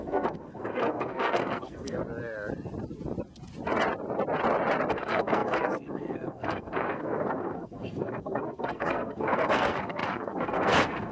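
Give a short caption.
People talking close to the microphone, with a few brief sharp knocks.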